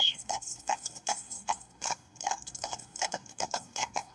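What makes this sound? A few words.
horse hooves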